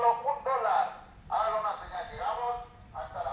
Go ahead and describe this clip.
Speech > Solo speech
Vendedor de conservas El Salvador
Vocal sound of a street vendor with a megaphone selling chilacayote and camote preserves in Sonsonate, El Salvador.
america, salvador, street, recording, central, voice, vendor, el, field